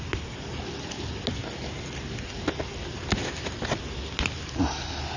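Light rustling and a handful of sharp, scattered clicks as a hand pulls dry roots out of loose, dry soil.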